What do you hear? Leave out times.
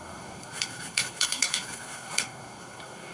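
A handful of sharp, light clicks and taps from small hard objects being handled.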